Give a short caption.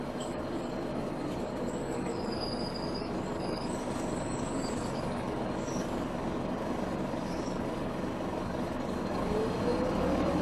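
On board a 1996 NovaBUS RTS bus.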